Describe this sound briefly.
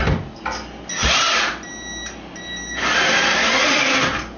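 Power drill driving screws into the top of a wooden bunk bed headboard, pulling them tight against the dowels: it runs in short bursts.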